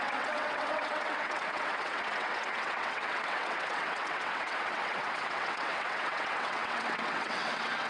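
Steady applause from a packed football stadium crowd, clapping without cheering or chanting.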